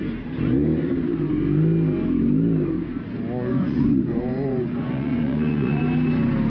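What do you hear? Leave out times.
Kawasaki Z900's inline-four engine revved in repeated blips while stopped, its pitch rising and falling with each blip, over voices of a crowd around it.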